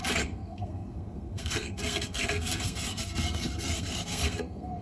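Stiff-bristled brush scrubbing a dirty window frame track with quick back-and-forth rasping strokes, broken by two short pauses.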